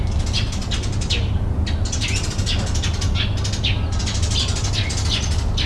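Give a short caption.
A flock of Eurasian tree sparrows chirping.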